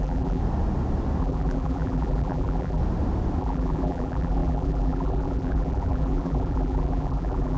above Jezeří castle, Sunday afternoon, constant drone coming from the huge open cast mine (Sony PCM D50, Primo EM172)